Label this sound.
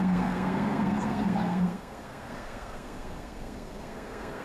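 electric car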